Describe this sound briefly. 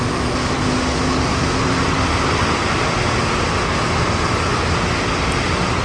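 Steady low engine rumble with a running outdoor background.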